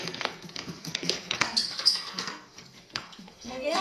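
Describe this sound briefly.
Young pet monkeys calling.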